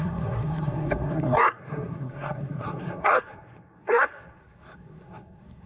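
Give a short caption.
Chocolate Labrador barking.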